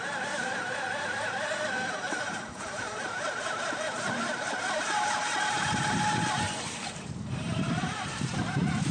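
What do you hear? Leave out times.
Radio-controlled scale rock crawler's electric motor and gears whining steadily as the truck crawls over rocks.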